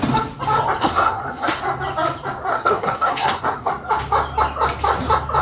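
Chickens calling in a long, even run of short clucking notes, about five a second.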